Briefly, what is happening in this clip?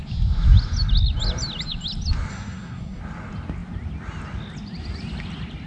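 Songbirds singing and calling around a marshy pond.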